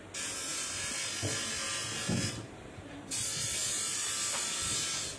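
A handheld tool run in two bursts of about two seconds each, a loud high hissing noise that starts and stops suddenly, with a short pause between.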